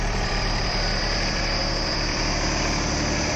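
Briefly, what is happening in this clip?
Tractor diesel engines idling steadily.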